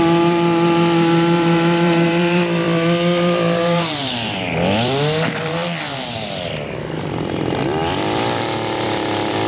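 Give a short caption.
Echo SRM-266T string trimmer's two-stroke engine, running on its newly replaced carburetor, held at high revs with the pitch wavering.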